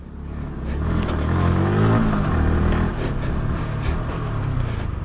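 Yamaha motorcycle engine running at low speed, revving up briefly about two seconds in and easing back off as the bike rolls in, with wind rush on the microphone.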